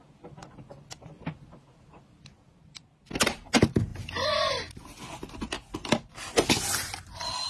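Close-up crafting sounds of plastic phone-case parts being handled. Light clicks and taps come first; from about three and a half seconds in there are louder spells of crinkling and scraping, with a brief squeak near the middle, and the sound cuts off sharply at the end.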